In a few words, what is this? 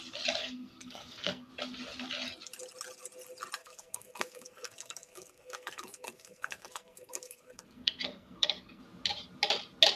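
whisk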